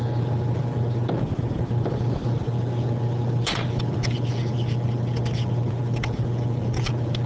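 Steady low electrical hum from the recording setup. About eight short, light clicks and taps are scattered through it, the most prominent about a second in and around three and a half seconds in.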